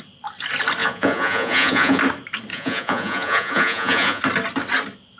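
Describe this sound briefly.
Wooden spoon stirring a thin ice-cream mixture in an aluminium pot, the liquid swishing in uneven strokes with short breaks.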